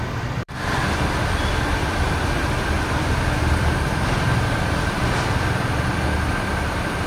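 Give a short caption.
Steady low rumble of distant road traffic.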